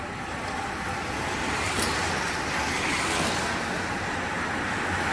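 A bunch of road racing bicycles approaching at speed, a steady rush of tyres on asphalt that grows gradually louder as the group nears.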